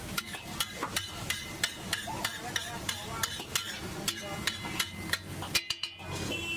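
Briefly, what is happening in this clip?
Egg gravy sizzling on a flat street-vendor griddle.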